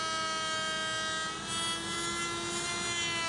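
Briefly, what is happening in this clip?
Router table running at high speed, a bearing-guided flush-trim bit cutting a rounded corner into a melamine-faced particleboard shelf.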